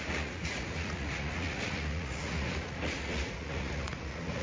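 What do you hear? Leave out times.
Passenger train running over the Pamban rail bridge, heard from inside the carriage: a steady rumble of the train under way, with irregular clacks from the wheels.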